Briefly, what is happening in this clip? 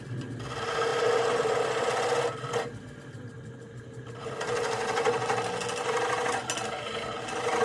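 Wood lathe spinning a square walnut and cherry bowl while a hand-held turning tool cuts away the tenon on its base: a steady hum from the spinning, with spells of cutting noise broken by two short pauses.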